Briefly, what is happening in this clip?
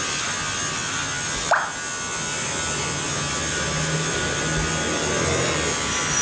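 Barber's fingers rubbing and tugging through short hair during a head massage: close rustling and scratching over a steady hum.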